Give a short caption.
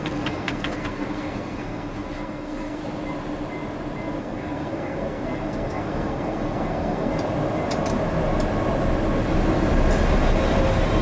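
Passenger train pulling slowly out of the station.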